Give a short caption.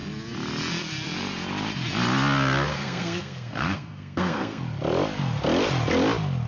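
Motocross dirt bike engine being ridden hard.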